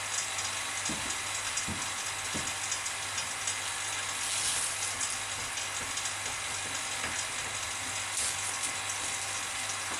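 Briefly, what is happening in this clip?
Steady hiss with a low hum, broken by scattered short clicks and crinkles of plastic vacuum-bagging film as it is pressed down around the parts with a hand tool.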